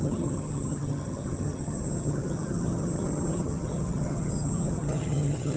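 Steady low outdoor rumble, with a faint high-pitched chirp repeating about once every second and a quarter.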